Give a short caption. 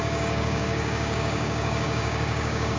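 Mobile car baler's power unit running steadily with several even tones while its hydraulic grapple crane lifts a scrapped car over the press chamber.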